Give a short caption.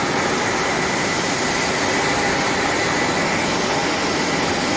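Industrial bubble washing machine for vegetables running: a steady, loud rushing noise with a thin, steady high whine.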